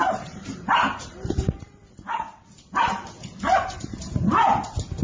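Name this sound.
dog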